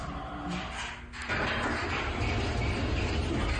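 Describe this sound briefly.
Schindler hydraulic elevator coming to a stop.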